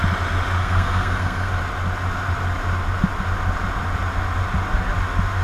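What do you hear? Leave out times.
Speedboat running at speed on twin outboard motors, a steady low rumble with a rush of water and wind noise over it.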